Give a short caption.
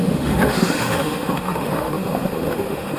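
Scuba regulator breathing heard underwater.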